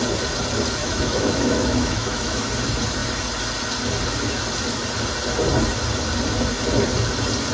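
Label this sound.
rain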